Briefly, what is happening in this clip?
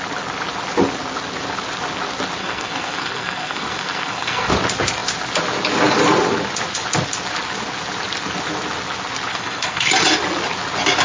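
Fish curry simmering in a frying pan, a steady bubbling hiss. A few metal clanks and knocks come as an aluminium idli steamer is set on the burner and its lid lifted off.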